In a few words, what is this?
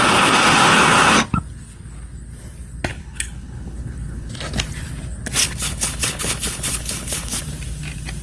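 gas torch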